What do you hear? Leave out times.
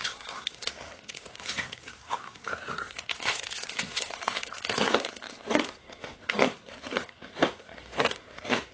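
Clear ice cubes being bitten and crunched out of a plastic ice-cube bag, with many sharp irregular cracks. The thin plastic crinkles as the bag is handled.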